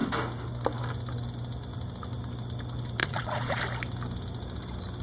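Steady low mechanical hum, with a few faint clicks and one sharp tap about three seconds in.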